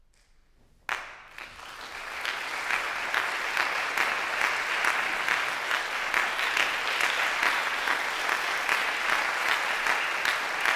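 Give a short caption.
Audience applause.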